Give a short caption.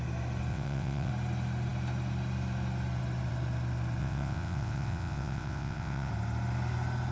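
Diesel engine of heavy earthmoving machinery running steadily.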